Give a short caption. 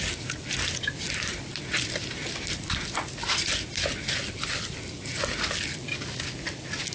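A 250mm gyuto chef's knife cutting through raw pork shoulder on a wooden cutting board: soft wet slicing and tearing of meat, with the blade clicking and tapping on the board.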